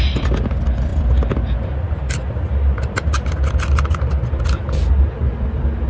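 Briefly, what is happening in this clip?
Small scattered clicks and taps from hands handling a plastic radio case and its small parts, over a steady low hum.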